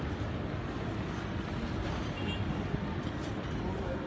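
Steady city traffic rumble with faint voices in the background.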